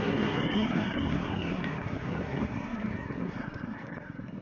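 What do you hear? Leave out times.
Motorcycle engine running at riding speed with a steady note.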